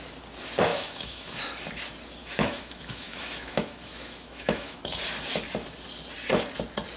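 Hands pressing crumbly cornstarch cookie dough into a ball in a plastic mixing bowl: a soft rustle of crumbs with about six dull knocks at uneven intervals as the dough is pushed against the bowl, the loudest about half a second in.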